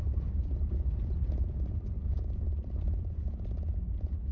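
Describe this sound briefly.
A vehicle driving slowly over a rough dirt road, heard from inside the cabin: a steady low rumble of engine and tyres.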